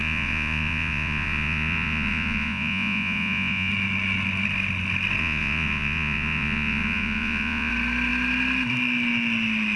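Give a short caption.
YCF 125cc four-stroke single-cylinder pit bike engine heard onboard at racing revs while lapping a track.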